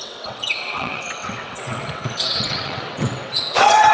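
Basketball bouncing on an indoor court during a game, with short high squeaks. A sudden loud burst of sound breaks in near the end.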